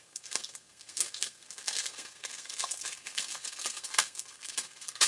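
Clear plastic packaging crinkling and crackling as it is handled and opened, with a couple of sharper cracks near the end.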